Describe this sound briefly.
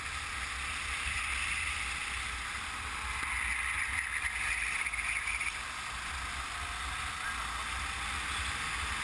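Go-kart engine running hard during a race, its note swelling and easing again and again over a steady low rumble.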